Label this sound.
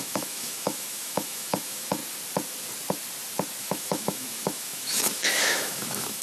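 stylus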